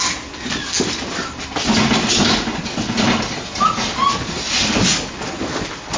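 Five-week-old golden retriever puppies playing: a few short, high whimpers and yips among the scuffling of small paws and the toy they tug at.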